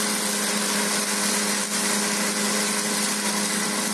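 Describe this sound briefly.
John Deere 5075 tractor engine running steadily under load while driving a Happy Seeder through straw stubble, with a constant hum of unchanging pitch.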